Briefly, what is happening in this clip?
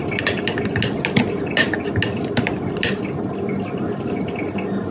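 A chef's knife knocks and taps on a plastic cutting board as garlic cloves are crushed and peeled: scattered sharp clicks.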